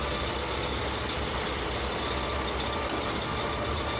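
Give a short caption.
Truck engine running steadily as the dump truck drives.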